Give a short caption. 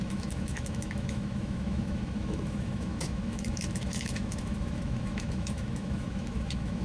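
A small plastic spice packet crinkling and rattling as seasoning powder is shaken out of it over pork chops in a stainless steel bowl, with scattered short clicks spread through, over a steady low hum.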